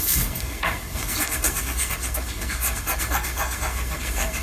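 Pencil eraser rubbing back and forth on paper, faint scratchy strokes repeated in quick succession, rubbing out pencil lines.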